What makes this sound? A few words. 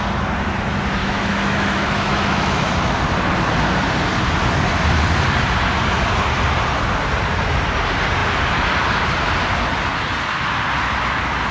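jet engine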